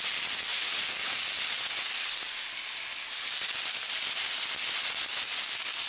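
Chicken pieces frying in a hot nonstick pan, a steady sizzle with dense crackling as barbecue sauce is brushed onto them.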